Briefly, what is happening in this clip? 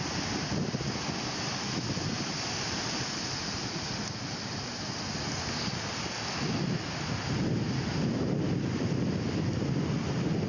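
Sea surf washing onto a sandy beach, with wind buffeting the microphone.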